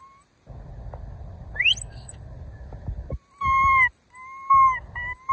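Young macaque calling: a short coo at the start, a quick rising squeal about one and a half seconds in, then four short, clear coos one after another in the last two seconds.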